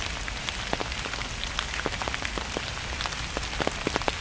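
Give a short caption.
Gentle rain falling steadily: an even hiss with many separate, sharp drop hits scattered through it.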